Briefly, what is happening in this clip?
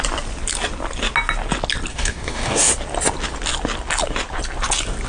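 Close-miked mouth sounds of someone biting, chewing and smacking on soft braised pork skin: a run of wet clicks.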